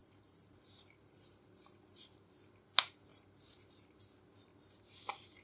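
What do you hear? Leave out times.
Paintbrush bristles scrubbing a wet dark coating onto bare steel parts.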